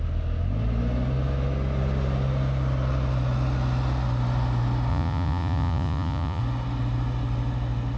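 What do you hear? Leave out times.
Diesel engine of a Weidemann compact loader running at work nearby, its pitch dropping and rising again several times as the load changes.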